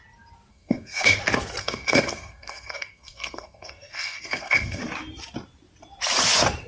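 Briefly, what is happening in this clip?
Cardboard retail packaging being opened with a knife.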